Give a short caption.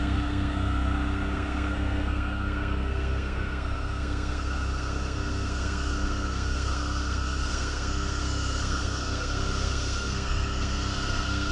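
Outboard motor running steadily under way, with a fast low throb and a steady rush of wind and water.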